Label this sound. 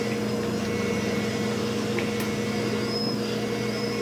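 mains hum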